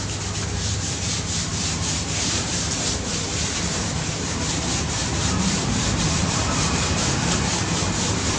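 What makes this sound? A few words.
whiteboard eraser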